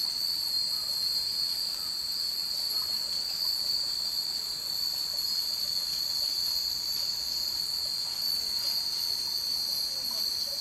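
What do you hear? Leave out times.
A steady, high-pitched cicada drone is the loudest sound throughout. Many small wind chimes (fūrin) tinkle faintly beneath it.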